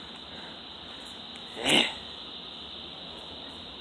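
Steady background chorus of crickets. About one and a half seconds in, a short grunted "eh" cuts in over it.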